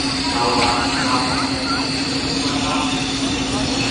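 Voices over a steady low hum and a rumbling background noise, the hum holding one pitch throughout.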